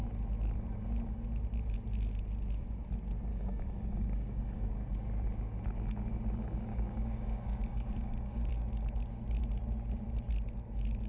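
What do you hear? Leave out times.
Cabin noise inside a 2011 Subaru STI at about 40 mph with the windows closed and the air conditioning on: a steady low rumble of engine and road.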